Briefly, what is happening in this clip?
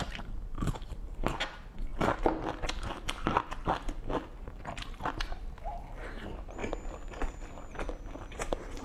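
Close-up crunchy chewing and biting of crisp fried food, picked up by a clip-on mic: a dense, irregular stream of crackling crunches with wet mouth sounds.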